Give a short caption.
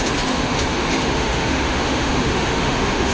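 Steady fan-like room noise in a shop, with a few faint clicks.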